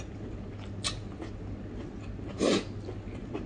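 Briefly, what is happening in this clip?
A person eating with his hands and chewing with his mouth closed: faint, scattered chewing clicks, with a few louder smacks now and then.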